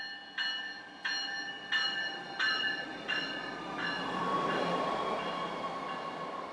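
A warning bell rings about eight strokes, roughly one and a half a second, as a Stadler GTW diesel light-rail train comes into the station. About halfway through the bell gives way to the noise of the cars passing close by, with a steady high wheel squeal.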